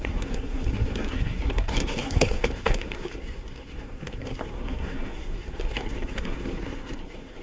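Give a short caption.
Mountain bike riding down a dirt singletrail: steady tyre noise and a low rumble, with the chain and frame rattling and frequent sharp knocks and clatters as the bike hits roots and rocks.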